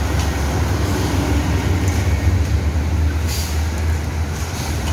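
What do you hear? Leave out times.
Heavy dump trucks passing close by, a steady low engine and tyre rumble throughout. A few short scrapes and clicks sound over it as a shovel works a gravel pile.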